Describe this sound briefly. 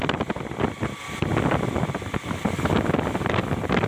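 Heavy wind buffeting the microphone of a phone carried on a moving motorcycle, with rushing low noise from riding at speed.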